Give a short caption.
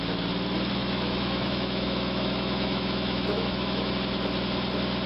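Jeep CJ7's 258 cubic-inch (4.2 L) inline-six engine running at a steady idle, heard up close in the engine bay by the carburetor.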